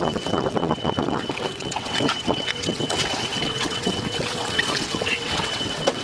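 Choppy water splashing and sloshing as a wooden paddle digs in beside a small outrigger canoe, with wind buffeting the microphone. A thin, steady high-pitched whine runs underneath throughout.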